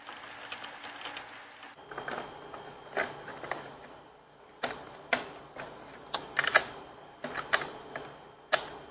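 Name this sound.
ratchet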